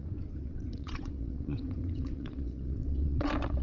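Hands groping through the sandy riverbed under shallow water to pick up snails: scattered small clicks and wet squelches, with one louder clatter about three and a half seconds in.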